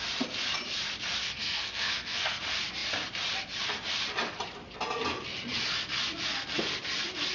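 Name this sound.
scraping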